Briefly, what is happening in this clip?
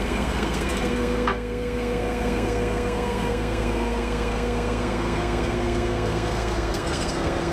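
Sawmill machinery running steadily, with no cutting.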